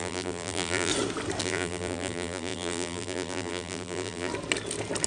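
Thick, cooked-down chicken masala bubbling and sizzling in a clay handi while a wooden spatula stirs and scrapes through it, with many small scattered pops.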